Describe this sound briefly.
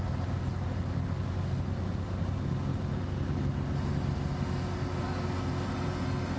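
Diesel engine of a 10-ton JCB single-drum vibratory roller running steadily as it compacts sand.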